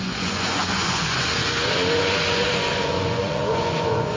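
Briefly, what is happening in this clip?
Fiat Seicento rally car's engine running hard through a corner.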